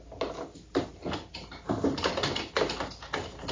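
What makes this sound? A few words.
high chair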